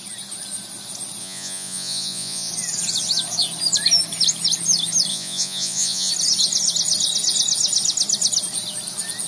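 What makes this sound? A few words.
insects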